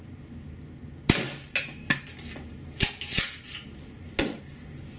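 APS CAM870 CO2 airsoft shotgun firing 0.68 cal rubber rounds and being pump-racked between shots: six sharp cracks and clacks, the loudest about a second in with a short ringing tail, as the rounds hit the shaking target trap.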